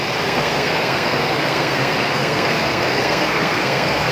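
Steady rushing of mountain stream water tumbling through a narrow rock gorge.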